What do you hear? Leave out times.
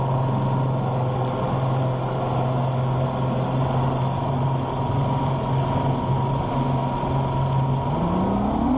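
Bass boat's outboard motor running at a steady cruising speed.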